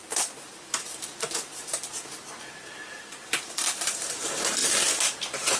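Cardboard box flaps being handled: a scatter of sharp crackles and clicks, one strong one near the start and a busier run in the second half.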